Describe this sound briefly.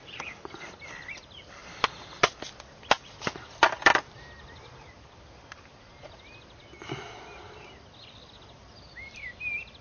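Small birds chirping in short bursts throughout, over a light outdoor background.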